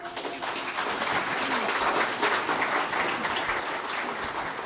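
Audience applauding, the clapping swelling over the first couple of seconds and then slowly dying away.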